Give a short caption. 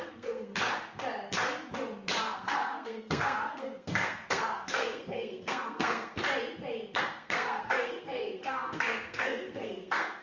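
Rapid rhythmic recitation of Bharatanatyam sollukattu syllables, continuous through the passage, over a quick run of sharp percussive slaps in time. The slaps come from bare feet stamping on a tiled floor.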